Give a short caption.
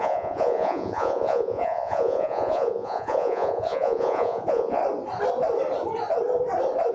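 Many dogs barking at once in a shelter kennel block, a continuous din of overlapping barks and yips with no pause.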